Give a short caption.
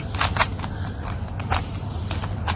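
Plastic layers of a shape-modded 3×3 puzzle cube being turned by hand: irregular quick clicks and clacks in bursts of several turns, with short pauses between them, over a low steady hum.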